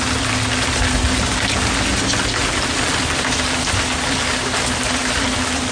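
Electric pottery wheel spinning with a steady hum while wet hands shape clay on it, the water and slip on the clay making a continuous wet hiss with many small ticks.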